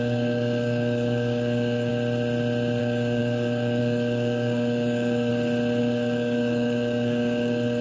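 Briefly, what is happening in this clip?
Electric potter's wheel spinning, its motor giving a steady, unchanging electrical hum.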